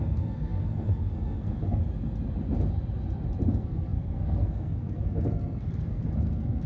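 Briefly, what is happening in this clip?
Shinkansen bullet train running at speed, heard from inside the passenger car: a steady low rumble with occasional light knocks.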